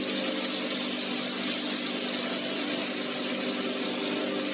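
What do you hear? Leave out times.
Plastic film washing line running: the motors, wet grinders, friction washers and centrifugal dryer together give a loud, steady machine noise with a constant low hum and a broad hiss.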